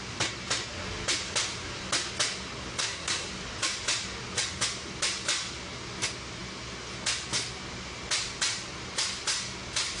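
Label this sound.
mallet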